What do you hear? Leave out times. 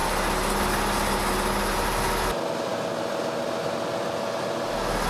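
A 16-ton water truck used as a rain machine runs steadily while spraying water.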